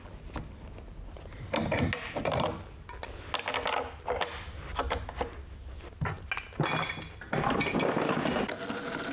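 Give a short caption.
Irregular metal clicks and clatters of wrenches and parts against a router table's steel insert plate as a bit is fitted and tightened in the router.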